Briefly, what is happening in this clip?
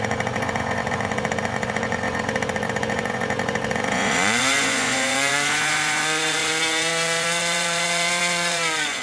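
HP 61 two-stroke nitro model airplane engine running at low throttle.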